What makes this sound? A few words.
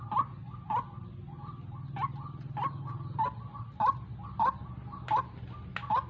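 waterhen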